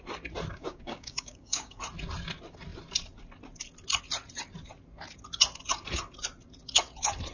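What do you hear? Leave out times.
Crunching and chewing of Kwasak Chip sour onion potato chips: sharp crisp cracks in irregular clusters, with softer chewing in between.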